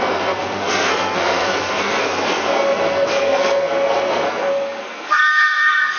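Passenger train running on the rails, a loud, even rumble with a steady whine for a couple of seconds in the middle. Just past five seconds in, the sound changes abruptly and a train horn sounds once for under two seconds.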